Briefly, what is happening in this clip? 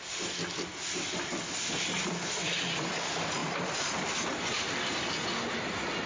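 PKP class Pt47 2-8-2 steam locomotive (Pt47-65) passing close.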